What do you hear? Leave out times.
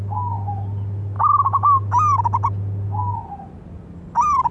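Zebra dove cooing.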